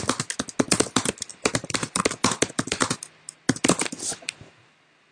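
Typing on a computer keyboard: a rapid run of key clicks for about three and a half seconds, a short pause, then a few more keystrokes before it stops about four and a half seconds in.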